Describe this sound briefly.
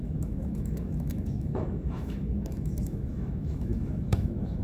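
Typing on a computer keyboard.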